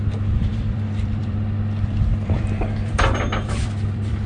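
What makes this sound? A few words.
handling knocks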